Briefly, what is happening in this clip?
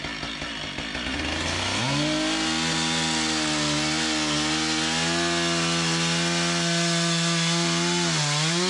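Gasoline chainsaw revving up and cutting across a squared pine cant.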